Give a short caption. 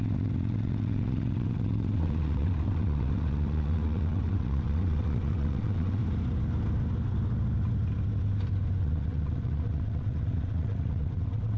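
Motorcycle engine running under way.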